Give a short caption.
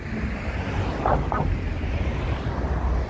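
Road traffic passing close on a busy city bridge: a steady rumble of tyres and engines.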